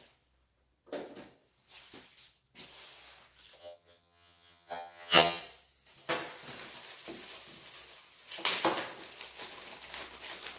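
Unboxing handling noises: plastic packaging crinkling and rustling, loudest in a stretch near the end, with scattered light knocks and taps and one sharp click about five seconds in as a part is pulled off the compressor head.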